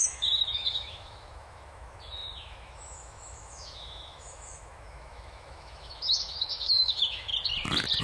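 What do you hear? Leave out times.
Small birds chirping and singing.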